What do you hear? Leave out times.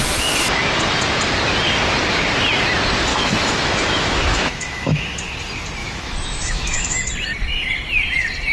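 Many small birds chirping and calling over steady outdoor background noise, which shifts abruptly several times.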